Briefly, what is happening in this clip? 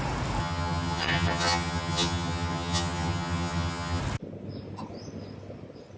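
Gravy simmering in a wok with a steady hiss while a utensil stirs it, knocking against the wok in a few light clicks.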